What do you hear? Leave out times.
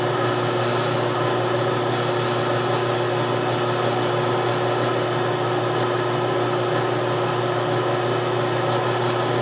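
Benchtop milling machine's spindle motor running with a steady hum while a small center drill spots a hole in a brass steam-engine cylinder.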